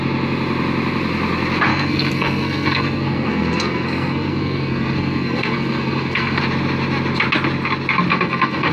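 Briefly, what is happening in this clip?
Backhoe loader's diesel engine running steadily under load while the bucket digs into soil and stones and tips them into a trailer.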